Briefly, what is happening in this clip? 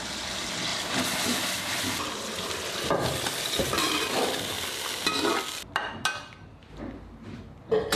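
Braising sauce sizzling and bubbling in a wok of fish and peppers with the lid off, with a metal spatula scraping the wok.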